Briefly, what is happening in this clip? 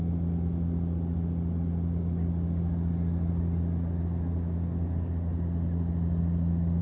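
Propeller aircraft's engines and propellers running steadily in flight, heard inside the cabin as a loud, even drone with a deep, unchanging hum.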